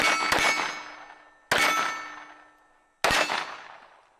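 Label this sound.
pistol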